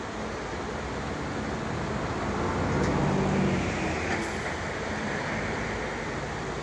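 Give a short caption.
Mountain stream rushing over rocky rapids: a steady roar of white water.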